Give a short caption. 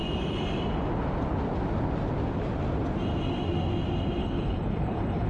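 Steady traffic and road noise while riding an electric scooter along a busy city road.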